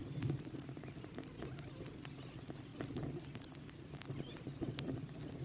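Raindrops tapping irregularly on the camera, faint, sharp little ticks over a low muffled hum.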